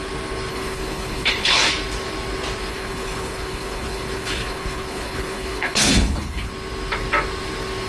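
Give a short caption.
Tool change on a Tormach 1100M CNC mill's power drawbar.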